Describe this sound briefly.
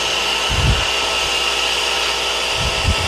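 Small canister vacuum cleaner running steadily, its motor giving a constant whine over the rush of air, while the hose and floor nozzle are worked over the floor. There are a few dull bumps now and then as the nozzle and hose are moved.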